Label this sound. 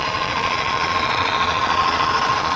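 model train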